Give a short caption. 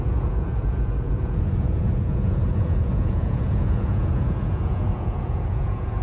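Diesel box truck at highway speed, heard from inside the cab: a steady engine drone mixed with road and wind noise.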